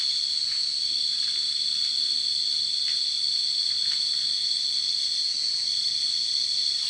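Steady, high-pitched insect chorus trilling continuously in several pitches at once; one of the voices drops out briefly twice.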